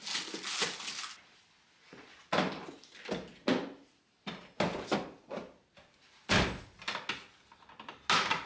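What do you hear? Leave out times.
Irregular hard-plastic clacks, knocks and scrapes of a Milwaukee Packout toolbox system being handled as its dividers are pulled out.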